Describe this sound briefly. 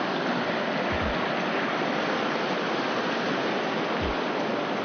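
Fast whitewater mountain creek rushing over rocks, a steady wash of water noise, with a couple of brief low thuds.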